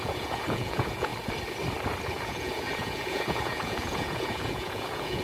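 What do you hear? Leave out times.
Express train coaches rolling out of a station, heard from on board.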